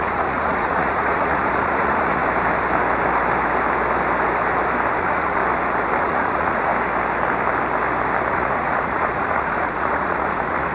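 Delegates applauding: many hands clapping at a steady level.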